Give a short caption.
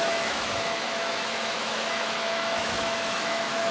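Steady background hiss with a faint, steady high hum running through it, and no distinct events.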